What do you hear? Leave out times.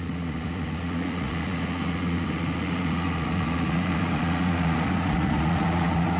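Case IH 5150 Maxxum tractor's six-cylinder turbo diesel engine running steadily under load while pulling an offset disc harrow, with a steady high whine alongside.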